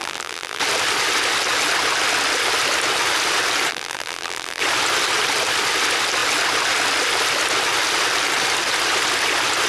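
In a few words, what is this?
stream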